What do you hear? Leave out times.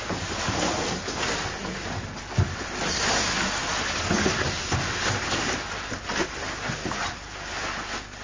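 Rustling and knocking of cardboard sheets and wooden boards being shifted and handled, with irregular clunks.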